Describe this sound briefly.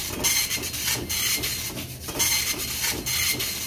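Argo cornstarch being chewed close to the microphone.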